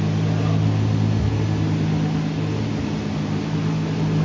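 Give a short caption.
Turbocharged Volkswagen VR6 engine running steadily at a constant pitch, not revving.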